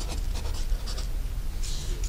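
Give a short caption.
Mechanical pencil writing on lined notebook paper.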